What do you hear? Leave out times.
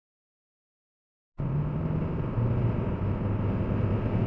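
Steady road and engine drone heard from inside a Mercedes-Benz car cruising at highway speed.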